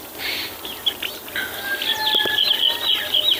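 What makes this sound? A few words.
bird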